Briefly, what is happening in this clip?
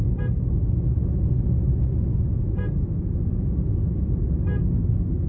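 Steady low rumble of road and engine noise inside a moving car.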